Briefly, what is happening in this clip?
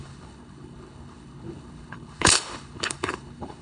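Hands handling slime and plastic slime jars: scattered sharp clicks, pops and taps at irregular times.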